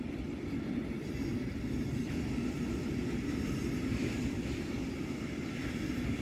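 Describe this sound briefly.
Freight train of tank wagons rolling past.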